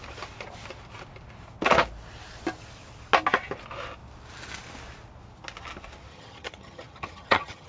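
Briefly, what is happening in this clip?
Interlocking metal floor plates clattering and clinking as they are picked up, stacked and slid into a fabric carry bag.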